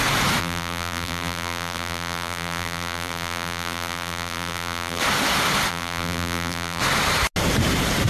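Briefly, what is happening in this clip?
Heavy rain falling steadily on trees and a roof, with low rumbles of thunder now and then.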